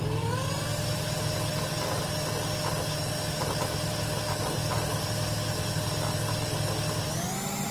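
Electric hand mixer starting up with a rising whine, then running steadily as its beaters whip chilled heavy cream in a bowl. Its pitch steps up about six and a half seconds in.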